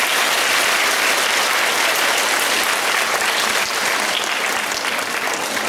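Audience applauding, the clapping easing off slightly near the end.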